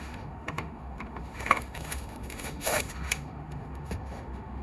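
Handling noises as an LED ring light and its cable are lifted out of foam packing in a cardboard box: a few scattered clicks, knocks and rustles, the sharpest a little under two seconds in.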